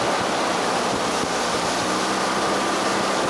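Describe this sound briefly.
Boat outboard motor running at speed, with water and wind rushing past the hull.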